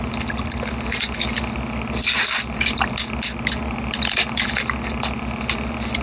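Foil pouch crinkling and rustling as it is handled close to the microphone: a string of short crackles, with a longer rustle about two seconds in, over a steady low hum.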